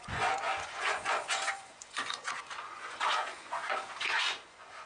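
Scattered handling noises: rustles, light knocks and clicks as a power cord is moved and set up around an AV receiver, with the sharpest knock about four and a half seconds in.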